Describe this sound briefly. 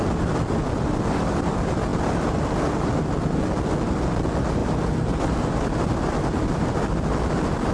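Motorcycle at steady highway cruising speed: wind rushing on the microphone over an even engine drone, with no change in speed.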